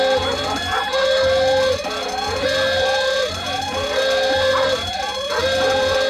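Home burglar alarm siren going off by itself with nobody setting it off. It repeats a cycle of a steady held tone followed by a run of short rising whoops about every second and a half, then cuts off shortly before the end.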